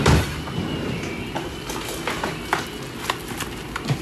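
Handling noise: a single thump shortly after the start, then faint scattered clicks.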